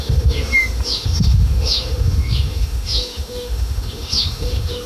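Small birds chirping in short, repeated falling notes, about two a second, over the low rumble and broken motor whine of a moving mobility scooter.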